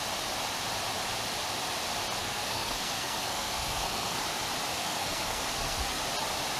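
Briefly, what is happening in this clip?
Waterfall pouring: a steady, unbroken rush of falling water.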